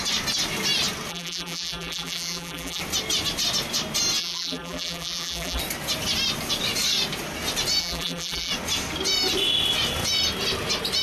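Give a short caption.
Small finches, mainly zebra finches, calling with rapid, high chirps throughout, with wing flutters as birds fly onto and off the feeding plate.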